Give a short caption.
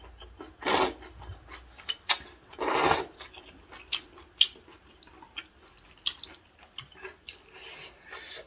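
A person slurping noodles from a bowl of soup and chewing them. The loud slurps come in clusters.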